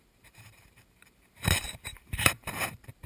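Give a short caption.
Handling noise on the filming phone.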